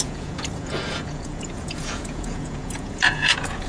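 Chewing of kimbap, close to the microphone, with scattered light clicks of chopsticks. About three seconds in comes a louder clatter of two sharp knocks.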